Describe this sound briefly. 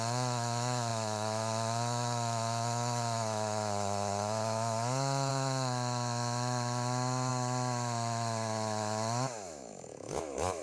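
MTM 62 SX two-stroke chainsaw cutting into a log.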